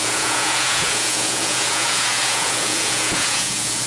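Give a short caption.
Water from a Dyson Airblade Tap running briefly over hands.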